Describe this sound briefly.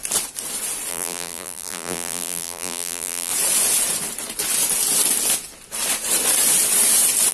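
Thin plastic bag crinkling and rustling as it is snipped open with scissors and the plastic-wrapped crib bedding is pulled out.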